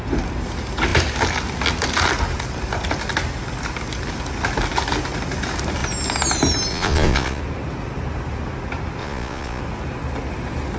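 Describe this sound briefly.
Rear-loader garbage truck running steadily while its hydraulic packer blade crushes a sofa in the hopper: a string of cracks, knocks and creaks of breaking furniture frame.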